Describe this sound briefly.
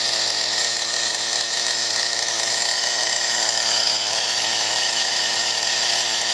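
Small two-stroke nitro glow engine of a radio-controlled buggy running steadily, freshly restored after six years in storage.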